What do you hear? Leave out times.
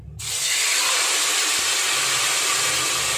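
Cooked chicken masala hitting hot oil in a steel pot and sizzling.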